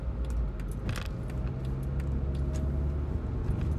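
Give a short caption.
Car cabin sound as the car pulls away and drives in city traffic: a steady low engine and road rumble, with scattered light clicks and rattles inside the car.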